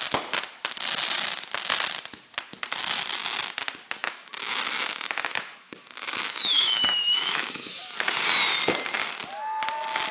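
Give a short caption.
Fireworks going off: continuous crackling and sizzling with many sharp pops.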